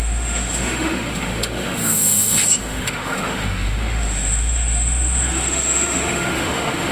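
Truck driving over a rough, rutted dirt road, heard from inside the cab: a steady low engine and road rumble with rattling. A short hiss comes about two seconds in, and a thin high whine comes and goes.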